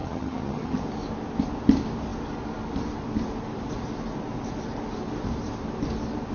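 Marker pen writing on a whiteboard: faint scratchy strokes with a few light taps of the tip, the sharpest about one and a half seconds in.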